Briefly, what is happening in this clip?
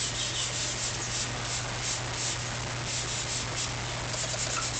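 6B charcoal pencil scratching on drawing paper in quick short strokes, laying down fur hairs, in bursts of several strokes with brief pauses between.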